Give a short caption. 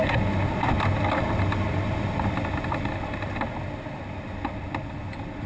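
Cockpit noise of an ASK-21 glider on aerotow: steady airflow rushing past the canopy with the tow plane's engine running faintly ahead, and frequent sharp clicks and knocks from the airframe.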